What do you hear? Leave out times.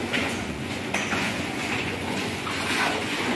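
Ready-mix concrete truck running with its drum turning while wet concrete slides down a chute, under a steady mechanical noise. Shovels scrape and knock through the concrete several times.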